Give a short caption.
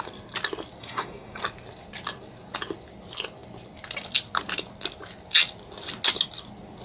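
Close-miked chewing of meat from ribs and oxtails.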